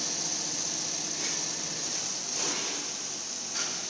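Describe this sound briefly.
CNC oxy-fuel and plasma gantry cutting machine in operation.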